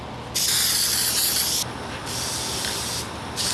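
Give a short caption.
Aerosol can of spray headliner adhesive hissing in four bursts: a short one.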